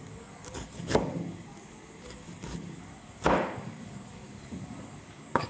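Kitchen knife slicing a red onion on a plastic cutting board: sharp, irregular knocks of the blade hitting the board, the loudest about three and a half seconds in.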